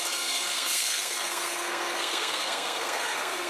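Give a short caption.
Sawmill band saw cutting lengthwise through a log as the carriage feeds it: a steady rasping hiss with a faint low hum that comes and goes.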